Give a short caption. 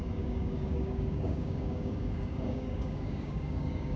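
Interior of a Class 707 Siemens Desiro City electric multiple unit under way: a steady rumble of wheels on the rails.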